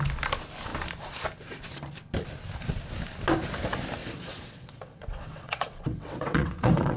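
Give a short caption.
Unboxing a keyboard: cardboard box flaps and lid scraping and knocking, and the thin foam wrapping sheet crinkling and rustling as it is pulled off. Irregular handling knocks.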